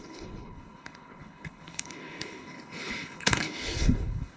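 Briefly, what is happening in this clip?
3D-printed PLA plastic parts being handled and pressed together by hand: sharp clicks and taps scattered through.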